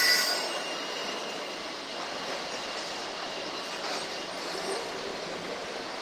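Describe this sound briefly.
Autorack freight cars rolling past on steel wheels, a steady rushing clatter.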